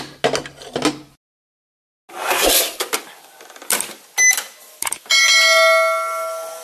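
Plastic toy microwave being worked. A glass clinks as it is set inside, the door knocks shut, and the buttons click with a short beep. Then a bell-like ding rings out and fades over about a second and a half, followed by a faint steady tone.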